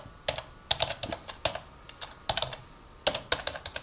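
Computer keyboard typing: a dozen or so keystrokes in short, uneven runs.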